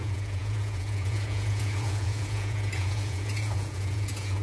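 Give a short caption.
Flat steel spatula stirring and scraping through potato and capsicum curry in a metal kadai on the gas flame, with a light frying sizzle and small clicks of metal on metal. A steady low hum runs underneath.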